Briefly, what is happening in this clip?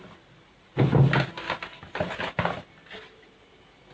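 Tomatoes being set by hand into a plastic fridge crisper drawer.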